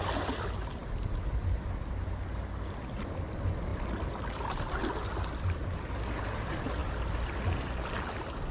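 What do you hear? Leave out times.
Small waves lapping and splashing against shoreline rocks, a steady wash of water.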